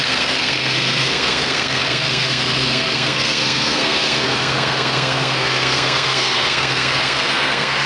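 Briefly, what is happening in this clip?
Westland Navy Lynx helicopter, its twin Rolls-Royce Gem turbine engines and rotor running at power as it turns on the deck.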